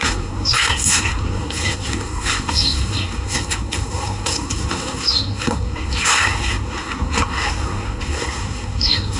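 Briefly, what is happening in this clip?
Building work with hand tools: scattered taps and scrapes.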